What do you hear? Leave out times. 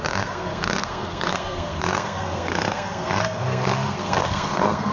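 A pack of Tomos two-stroke mopeds racing, their engines revving hard up and down over each other, several engine notes rising and falling at once.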